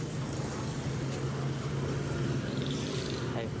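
Busy street ambience dominated by a steady, low engine hum, with faint background voices.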